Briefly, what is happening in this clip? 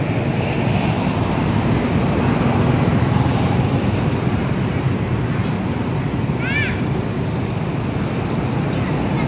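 Steady low outdoor rumble.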